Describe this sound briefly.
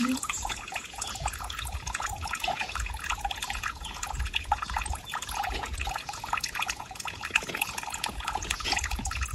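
Water splashing and dripping in a shallow basin as hands work through small fish in it: a scatter of small, uneven splashes and trickles.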